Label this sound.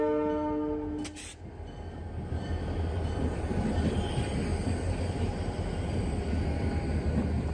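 freight train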